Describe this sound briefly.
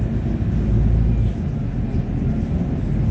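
City bus engine and road rumble heard from inside the moving bus as it pulls away.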